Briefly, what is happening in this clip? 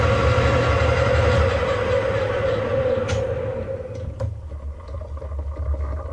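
Metal lathe running under power as it turns down a steel shaft: a steady mechanical drone with a whine of gears over a low rumble.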